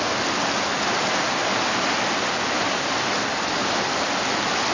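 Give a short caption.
Shallow river rushing over rocks in white-water rapids: a steady, loud roar of running water.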